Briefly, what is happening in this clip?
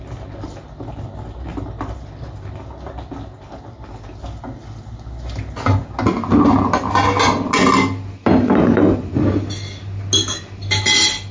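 Kitchen dishes and cutlery clattering and clinking.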